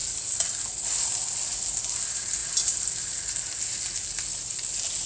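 Thin-cut chicken breasts sizzling steadily as they brown in olive oil in a skillet. A few short clicks of metal tongs against the pan come as the pieces are turned.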